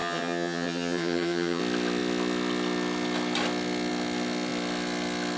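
Mr. Coffee ECMP50 espresso machine's 15-bar pump running with a steady buzzing hum as it pushes water through the tamped coffee to pull a double shot of espresso.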